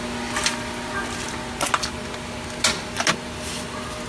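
Lamborghini Huracán clicking instead of cranking when a start is tried: a few sharp, irregular clicks about a second apart over a faint steady electrical hum. This is the no-start condition that the crew thinks most likely comes from a cut wire or a bad ground.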